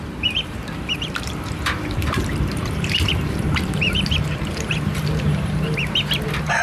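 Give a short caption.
Ducklings peeping, short high calls scattered throughout.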